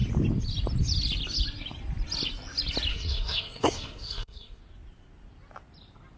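Small birds chirping rapidly, with short falling chirps several times a second over low wind rumble on the microphone. About four and a half seconds in, the sound cuts off abruptly and a much quieter outdoor background follows.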